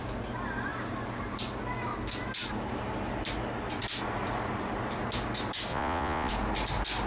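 Sharp irregular clicks and snaps of a Sunkey self-adjusting wire stripper, its jaws and blade clacking as it is squeezed and released on a black cable, about a dozen in all. A steady low hum runs underneath.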